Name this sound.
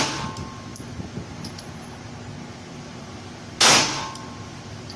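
pistol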